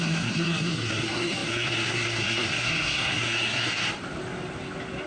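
Belt-driven circular sawmill running off a Baker steam traction engine: a steady mechanical whir with low hum and a high whine that cuts off abruptly about three and a half seconds in.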